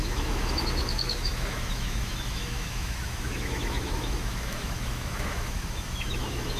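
Small birds chirping briefly a few times, with a quick run of chirps about half a second in and a falling call near the end, over a low steady rumble.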